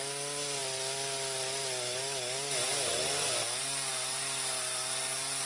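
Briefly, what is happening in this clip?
Stihl chainsaw mounted in an Alaskan chainsaw mill, ripping lengthwise through a cherry log at full throttle to cut a board. The engine note holds steady under load and dips in pitch briefly several times as the cut bogs it, each time recovering.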